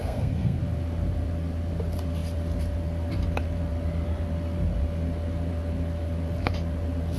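Steady low machine hum with a thin steady whine over it, broken by a couple of faint clicks.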